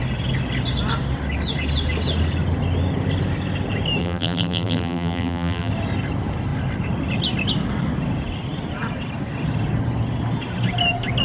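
Outdoor lakeside ambience: a steady low rumble of wind on the phone's microphone, with birds calling in short high chirps, several times in quick runs of three or four notes.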